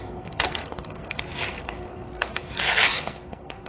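Plastic ball and red plastic stick blade clicking, knocking and scraping on a hard floor in a quick run of small taps, with a louder scrape about three seconds in.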